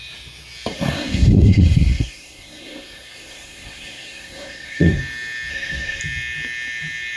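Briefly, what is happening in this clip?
NorthridgeFix Grinding Pen NF.V2's small motor running with a steady high whine, its abrasive tip grinding into the soft plastic body of a chip.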